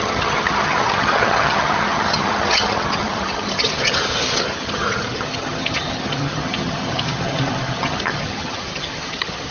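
Soft chewing and mouth-smacking in a quiet small room, with a few scattered sharp little clicks.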